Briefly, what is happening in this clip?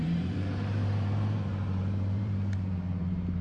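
Chevrolet S10 2.8 MWM diesel with a straight-through exhaust, revving hard as the pickup accelerates.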